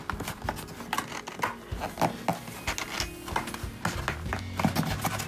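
Hands handling a tight cardboard puzzle box, fingers tapping, scraping and clicking on it in an irregular patter while working to pry it open, with the sharpest tap about one and a half seconds in.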